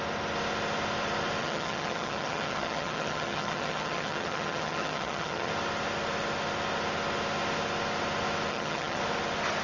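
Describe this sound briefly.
Case IH Quadtrac 470's diesel engine running steadily at a standstill while the hitched mulch finisher's wings are folded hydraulically, with a few short metal clunks from the implement.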